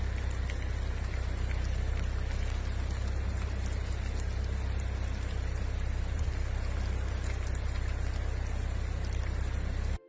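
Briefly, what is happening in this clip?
Heavy rain and fast-flowing floodwater rushing across a road: a loud, steady noise with a strong low rumble underneath.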